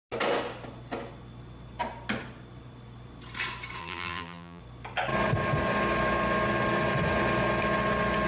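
A few knocks and clinks of glassware and ice on a stone countertop. Then, from about five seconds in, a small electric kitchen appliance runs with a steady hum for about four and a half seconds and stops abruptly.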